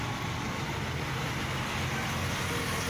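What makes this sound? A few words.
traffic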